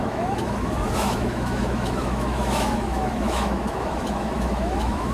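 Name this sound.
ambulance siren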